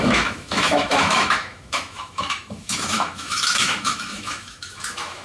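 Toy cars clattering and knocking against each other as a hand rummages through a bin full of them: irregular clicks and rattles.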